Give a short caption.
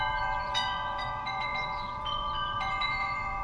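Wind chime ringing, its notes struck many times at irregular moments and ringing on over one another.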